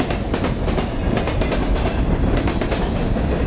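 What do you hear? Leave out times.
Freight train cars, covered hoppers among them, rolling past close by: a steady loud rumble of steel wheels on rail with a constant clickety-clack of wheel clicks.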